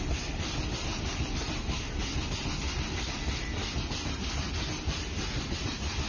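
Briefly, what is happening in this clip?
Electric-hauled freight train of loaded open wagons rolling past at close range: a steady rumble with the wheels clacking over the rail joints.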